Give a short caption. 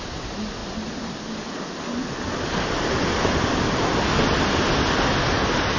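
Ocean surf breaking and washing, with wind on the microphone.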